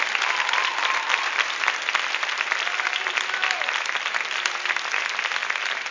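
Theatre audience applauding, a dense clapping that slowly grows quieter.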